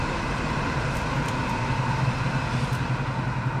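Steady road traffic noise, with a low engine hum that grows louder about one and a half seconds in.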